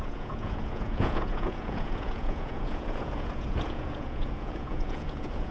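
Lifted Nissan Pathfinder R50's engine running steadily at low speed on a rocky trail, with a few sharp knocks and rattles, one about a second in and another near four seconds, from the tyres and suspension on rocks.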